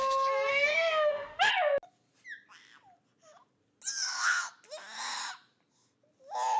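A newborn crying while a dog howls along, a loud, drawn-out wail that cuts off abruptly about two seconds in. After that comes an older baby's short excited squeals, laughter and babble.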